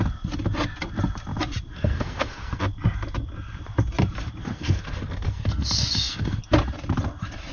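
Irregular clicks, taps and knocks of hands and tools working at the plastic trim under a car's dashboard, with a brief hiss about six seconds in.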